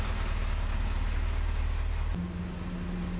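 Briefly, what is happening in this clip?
Isuzu medium-duty truck's diesel engine running steadily as the truck creeps forward.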